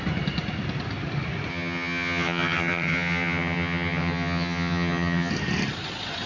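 Motorcycles and scooters passing by on a town street. Their engines hum steadily, and one grows loudest as it goes by about halfway through.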